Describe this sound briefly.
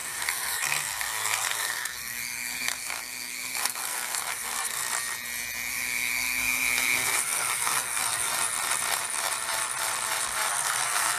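Handheld rotary tool running at high speed, its small abrasive wheel grinding and polishing cast bronze with a gritty rasp.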